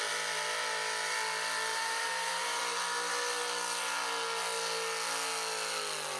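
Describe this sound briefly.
A pull truck's engine at full throttle as the pickup launches and drags a weight-transfer sled down the track.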